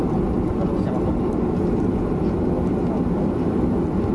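Steady low rumble of jet aircraft noise.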